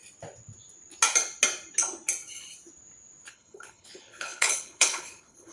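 Metal fork clinking and scraping against a bowl as noodles are eaten: a scattered series of short, sharp clicks, faint overall.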